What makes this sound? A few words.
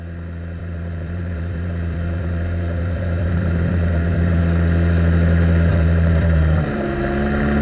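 outboard motor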